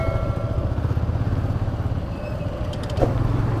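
Yamaha motorcycle engine running steadily at low speed, with road and wind noise. A held horn-like tone fades out within the first second.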